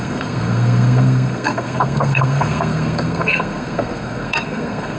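Diner-table ambience: a low engine hum swells and fades about a second in, followed by a quick run of short, high ticks. A sharp clink of dishware about four and a half seconds in is the loudest sound.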